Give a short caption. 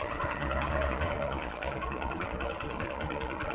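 A truck's engine running at low speed in the distance, a steady low rumble as the truck crawls over a rough dirt road.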